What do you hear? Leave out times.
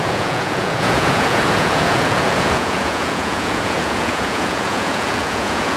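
Rocky creek rushing over boulders in small rapids.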